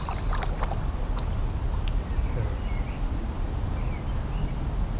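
Riverside outdoor ambience: a steady low rumble with a few faint bird chirps.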